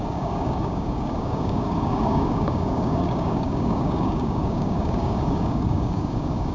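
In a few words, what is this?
distant engine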